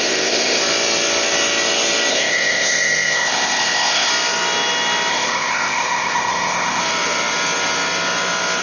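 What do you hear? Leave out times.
Dry-process stone V-groover running, its saw motor and dust extraction making a steady whine over a hiss.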